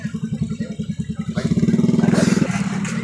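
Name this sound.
motorcycle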